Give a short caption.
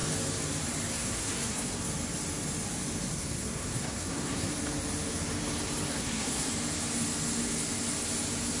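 HüllerHille NBH 170 CNC machining center running a rough boring cut at about 200 rpm spindle speed: a steady machine drone with a constant hum, under a hiss of coolant spraying inside the guarding.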